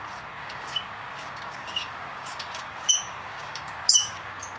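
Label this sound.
starter motor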